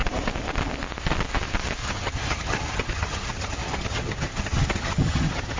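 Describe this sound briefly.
Pressure washer jet spraying onto steel brake drums and a wheel rim: a steady hiss with rapid spattering of water on metal and concrete.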